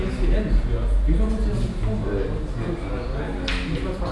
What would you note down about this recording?
atmosphere in a local telephon shop - talks and mobile sounds plus clicks on computer keyboards, soundmap nrw - social ambiences - sound in public spaces - in & outdoor nearfield recordings